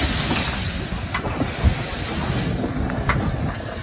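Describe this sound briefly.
Steam tank locomotive hissing steam up close, over a low rumble, with a few sharp clicks.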